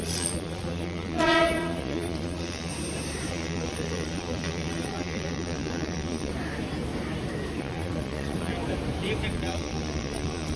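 Mumbai suburban electric local train running, with a steady rumble of wheels on track. About one and a half seconds in, a train horn sounds once, briefly.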